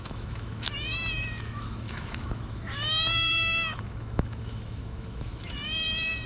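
Brown-tabby-and-white cat meowing close up, repeatedly calling toward a person: the tail of one meow at the start, then three more about two seconds apart, the longest and loudest in the middle.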